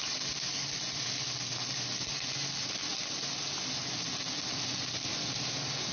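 Chopped onions and curry leaves sizzling in hot oil in a kadai, just added for tempering. The hiss is steady, with a few faint clicks.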